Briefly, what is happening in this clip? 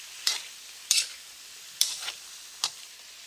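Frozen mixed vegetables sizzling in a cast iron wok while a metal spatula turns them, clacking and scraping against the pan about a dozen times at irregular intervals.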